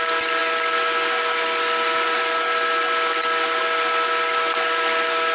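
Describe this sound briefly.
Steady mechanical hum with several fixed tones, and a few light metallic clicks and taps as the thermostat housing bolts are started with a socket and extension.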